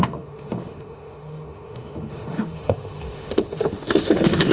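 Sharp clicks and knocks of fishing tackle being handled, a sabiki rig and rod against the boat, under a low steady hum. About four seconds in, the knocks crowd together into a quick, louder clatter as the rod is set over the gunwale.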